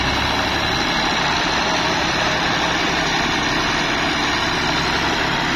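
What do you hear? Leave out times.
New Holland 480 tractor's diesel engine running steadily while it drives a front-mounted reaper cutting wheat.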